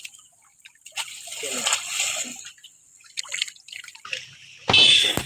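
Pond water splashing, sloshing and dripping as a fishing net is hauled in by hand, with a sudden loud burst near the end.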